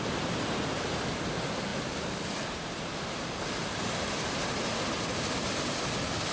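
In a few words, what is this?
sea waves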